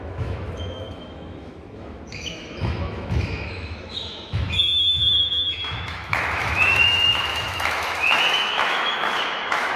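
Indoor volleyball game: sharp knocks of ball contacts and short squeaks during play, then a shrill whistle blast about halfway through. From about two-thirds of the way in, a loud steady rushing noise takes over.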